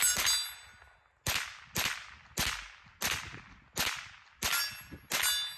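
Winchester Wildcat .22LR semi-automatic rifle firing unsuppressed: a quick string of shots, then steady single shots about every two-thirds of a second. The hits on steel targets ring after the shots.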